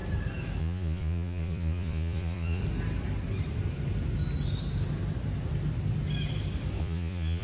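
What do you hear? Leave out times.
Outdoor ambience: a steady low rumble.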